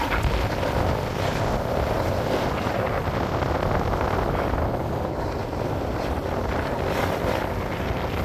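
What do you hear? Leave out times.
Wind noise buffeting a phone's microphone while skiing downhill, mixed with skis scraping and hissing over the snow; it swells louder a few times.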